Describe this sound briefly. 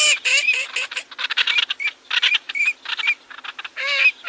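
Eurasian teal drakes calling.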